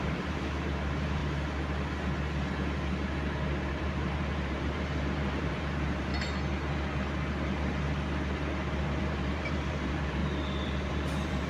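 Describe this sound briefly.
Steady running noise of factory machine tools.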